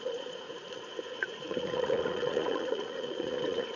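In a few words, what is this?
scuba bubbles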